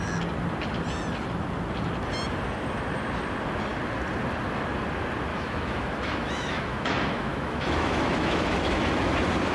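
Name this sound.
traffic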